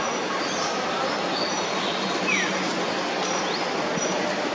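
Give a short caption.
Outdoor bird ambience.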